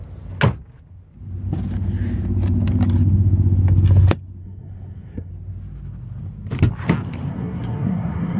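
Sharp click as the glove box door shuts, then a small electric motor hums steadily for about three seconds, growing louder, and stops with a sharp click. Later come a quieter hum and two light clicks from the car's interior fittings.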